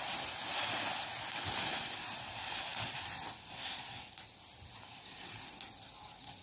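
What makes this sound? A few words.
insect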